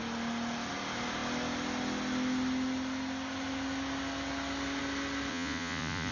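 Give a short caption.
Toyota Tacoma X-Runner's 4.0-litre V6, breathing through a TRD cold air intake and a Flowmaster Super 44 muffler, revving up under load in a chassis dyno power run. Its pitch climbs in steps.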